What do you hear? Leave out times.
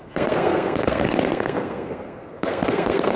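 Broekhoff Magnum W-Triple Layer firework battery firing salvo after salvo.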